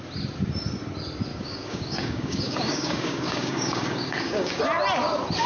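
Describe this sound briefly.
Dog sucking milk from a baby bottle, with repeated wet smacking clicks, while short bird chirps sound in the background.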